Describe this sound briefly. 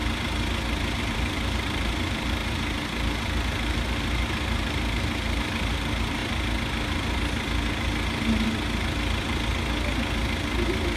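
A car's engine idling with a steady low rumble.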